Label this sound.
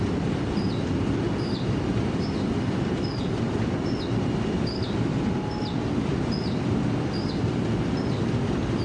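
sewing machine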